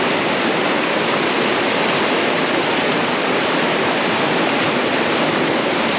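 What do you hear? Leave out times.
A flood-swollen river rushing over rocky rapids: a loud, steady rush of water with no change through the stretch.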